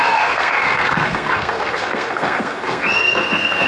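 Scattered hand clapping, with a short whistle at the start and a long, steady whistle blown from about three seconds in.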